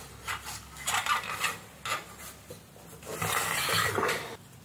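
Handling noise on a workbench: objects rubbing and scraping in several short bursts, the longest about three and a half seconds in.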